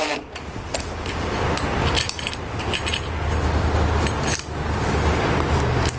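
Cordless drill-driver whirring briefly as it drives a small screw, then scattered clicks and metal clinks of screws, washers and the drill being handled, over a steady low background hum.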